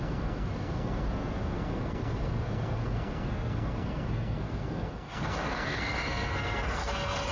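A steady low rumble. About five seconds in it gives way to the running of an industrial robot arm: its servo motors whine, rising and falling in pitch, with faint mechanical ticks.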